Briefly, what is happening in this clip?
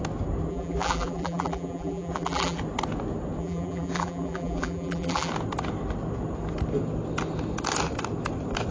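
Plastic 3x3 puzzle cube being turned by hand.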